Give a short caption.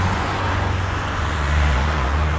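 Street traffic ambience.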